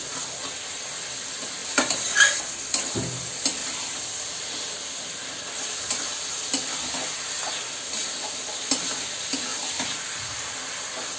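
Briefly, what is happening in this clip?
Raw mutton frying in hot oil with onion and spice paste in a karahi, sizzling steadily as it is stirred with a metal spatula, with scattered clinks and scrapes of the spatula against the pan.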